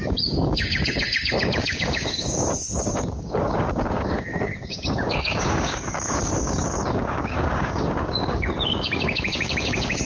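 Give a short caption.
Songbirds singing throughout in short, repeated high-pitched phrases and trills. A steady rushing noise runs underneath.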